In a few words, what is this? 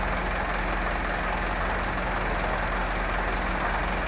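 machinery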